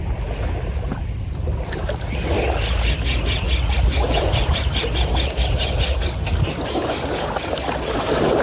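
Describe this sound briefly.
Small waves washing on a sandy shore under a low, steady rumble.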